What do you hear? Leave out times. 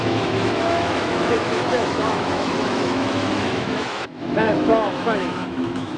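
Stock car engines racing around a short oval track, pitch rising and falling as cars pass one after another.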